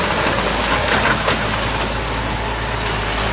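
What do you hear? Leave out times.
Bobcat loader's engine running steadily as it grades dirt.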